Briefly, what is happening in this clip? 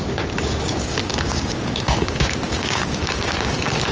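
Hands crushing and crumbling chunks of reformed gym chalk mixed with cornstarch powder: soft crunching and crackling.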